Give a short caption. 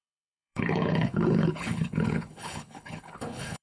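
Birds calling.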